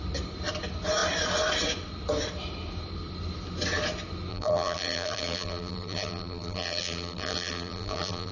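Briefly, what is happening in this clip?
A utensil stirring and scraping egg around a frying pan in repeated short strokes.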